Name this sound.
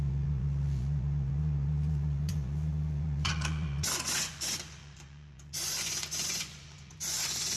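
impact wrench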